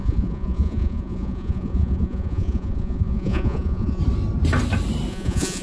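Low steady rumble of a stopped Queensland Rail electric train standing at the platform, with three sharp knocks in the second half.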